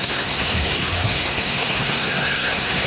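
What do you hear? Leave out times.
Small stream of water trickling and running over rocks, a steady hiss.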